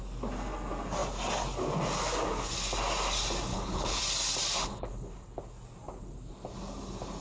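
A car being washed at a self-service car wash, heard from inside the car: a hissing, rubbing wash noise on the body and glass that grows louder and then stops sharply about four and a half seconds in, followed by a few light ticks.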